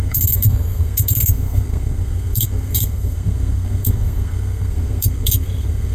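Computer mouse clicking: about ten short sharp clicks spread irregularly, some in quick pairs, over a steady low hum.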